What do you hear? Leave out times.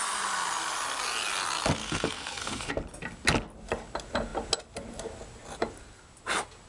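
Cordless drill boring through a stick of resinous fatwood held in a vise. A few short trigger blips.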